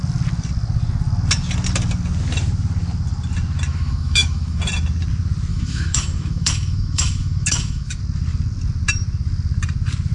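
A scattering of sharp metallic clinks and taps, a few with a short ringing tone, from metal tarp-pitching gear being handled and struck. They sit over a steady low rumble that cuts off abruptly near the end.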